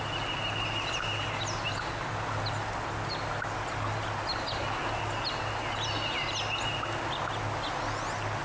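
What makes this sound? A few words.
bird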